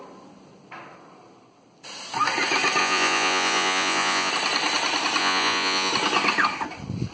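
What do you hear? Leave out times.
Electric airless paint sprayer running while paint is sprayed.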